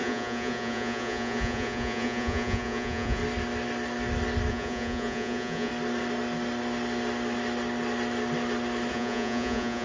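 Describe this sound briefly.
Steady electric motor hum with several constant pitched tones, typical of a motor driving the turntable slowly, with a few dull low thumps now and then.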